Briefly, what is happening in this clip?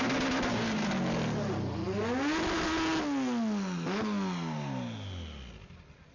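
Drag-race car engines revving hard, over and over.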